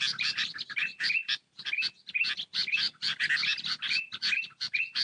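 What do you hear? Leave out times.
Bird-lure recording of bulbuls and other small songbirds calling together: a dense, continuous chatter of rapid, short, high chirps with only brief gaps.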